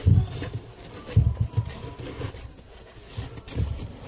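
Handling noise from a white leather high-top sneaker being gripped and turned by hand: a few dull low knocks, the loudest in the first two seconds, with faint rubbing and rustling between them.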